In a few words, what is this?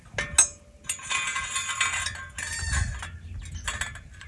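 goat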